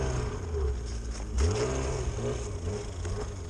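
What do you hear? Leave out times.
Snowmobile engine revving in deep powder.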